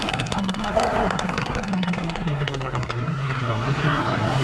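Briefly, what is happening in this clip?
Mitsubishi Lancer Evolution rally car's turbocharged four-cylinder engine revving hard and backing off again and again as it is thrown through a tight cone course.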